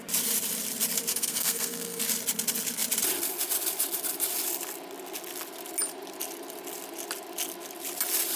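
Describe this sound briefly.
Thin disposable plastic gloves crinkling and rustling as soft mashed-potato dough is squeezed and pressed into patties by hand.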